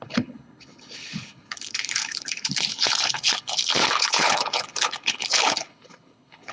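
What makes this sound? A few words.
card pack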